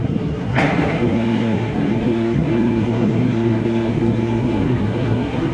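YD1600A hydraulic scrap metal baler running with a steady mechanical drone. A metal clank comes about a second in, then a steady multi-pitched hum from the hydraulic drive while the press lid moves under power.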